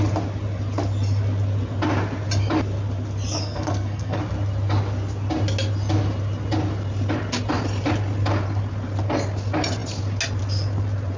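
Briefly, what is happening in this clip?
A spatula scraping and knocking against a cooking pot as rice is turned and spooned, making irregular sharp clicks and clinks over a steady low hum.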